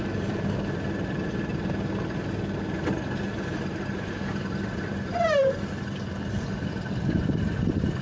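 Small fishing boat's engine idling steadily. About five and a half seconds in comes one short, loud squeal that falls in pitch, and near the end there are rough, irregular low sounds.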